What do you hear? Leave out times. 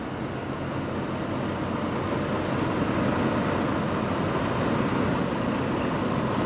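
Semi truck's diesel engine idling steadily.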